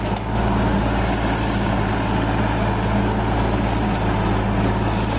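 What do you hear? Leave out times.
Kubota U35 mini excavator's diesel engine running steadily while the arm and bucket dig soil, a continuous low drone.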